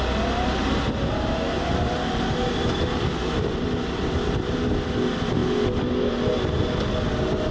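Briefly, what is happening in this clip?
Honda VFR1200F DCT's V4 engine running under way in traffic, heard from a helmet-mounted camera with road noise around it.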